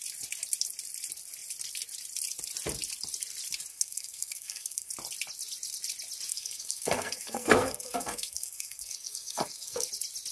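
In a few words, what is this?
bamboo tubes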